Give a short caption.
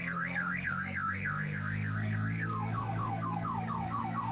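Car alarm siren cycling through its tones.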